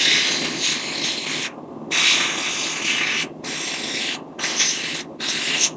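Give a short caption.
Blast gun in a sandblasting cabinet hissing as abrasive strips old orange paint off a metal toy tractor part. The blasting stops briefly several times.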